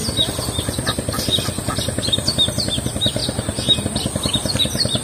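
Small birds chirping over and over, many short falling chirps, with a steady high-pitched tone running underneath.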